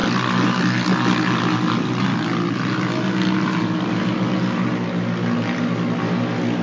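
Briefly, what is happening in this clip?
Quadcopter drone's propellers buzzing in a steady multi-tone hum that shifts up and down in pitch as it manoeuvres.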